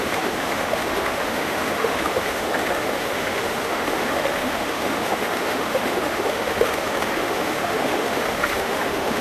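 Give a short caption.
Shallow river water rushing fast over a rocky bed, close by: a steady, even hiss of running water with splashing and little low rumble.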